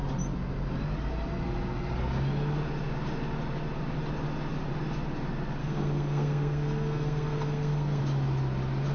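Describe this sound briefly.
Steyr 9094 tractor running with a Trioliet feed mixer wagon while feeding out: a steady diesel engine note with a whine that glides up and down in pitch.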